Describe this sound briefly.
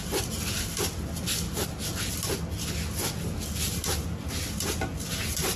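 Dry uncooked rice being stirred and rubbed by hand in a metal rice cooker pot.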